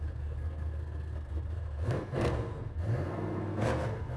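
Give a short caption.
Rebuilt 1973 Chevrolet 468 cubic-inch big-block V8 idling.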